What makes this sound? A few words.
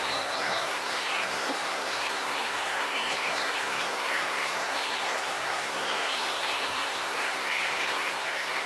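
birds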